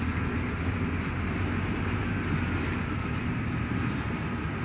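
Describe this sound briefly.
Diesel-hauled train running along the line: a steady engine drone under wheel clatter on the rails.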